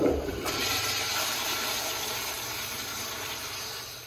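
American Standard Afwall toilet flushing through its commercial flushometer valve. It opens with a sudden loud burst of water, then runs as a steady rush of water swirling through the bowl that slowly tapers off.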